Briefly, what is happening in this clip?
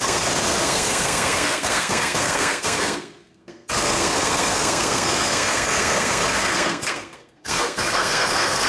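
Impact wrench hammering in long bursts, stopping briefly several times, as it breaks loose and spins out rusty crossmember mounting bolts.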